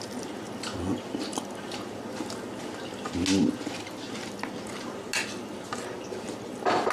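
Knife and fork cutting duck breast on a dinner plate, with light scattered clicks of cutlery on the plate, a sharp clink a little past halfway, and chewing.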